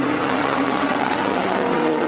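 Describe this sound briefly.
1980s Formula One cars with Cosworth DFV V8 engines running at racing speed, the engine note climbing and dropping again and again as the cars accelerate through the gears and pass by.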